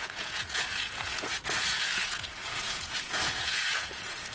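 Clear slime being pressed and kneaded by hand into a tub of small plastic slushie beads, giving irregular crunching and crackling as the beads pack into the slime.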